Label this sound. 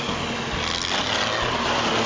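tractor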